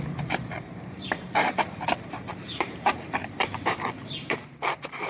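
A walking stick and footsteps tapping on a paved path: a run of irregular sharp taps and clicks.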